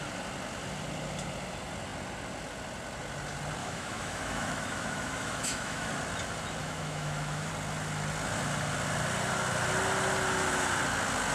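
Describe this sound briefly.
Unimog off-road trucks' diesel engines running at low speed as they crawl over steep dirt mounds.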